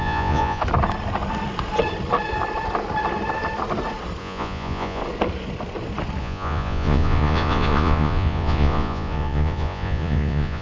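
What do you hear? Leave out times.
Mountain bike riding down a rough trail: steady tyre and wind noise with the frame and parts rattling over bumps.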